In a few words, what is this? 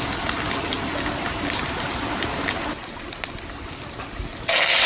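frying pork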